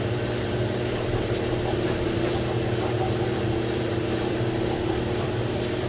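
Electric potter's wheel running under a large, wet clay bowl being opened, giving a steady hum over a soft hiss.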